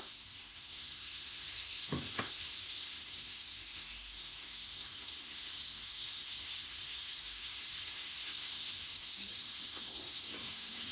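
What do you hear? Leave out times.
Egg-and-flour-coated fish fillets sizzling steadily in hot oil in a frying pan.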